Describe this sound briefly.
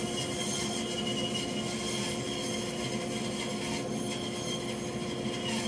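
Band saw running with its blade cutting through a dry banksia seed pod: a steady machine whine with a rasp of cutting underneath.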